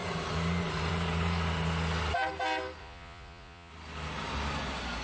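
Monster truck engine running low and heavy as the truck drives, its level swelling and easing. About two and a half seconds in, a horn toots twice in quick succession. The engine then drops quieter and builds again near the end.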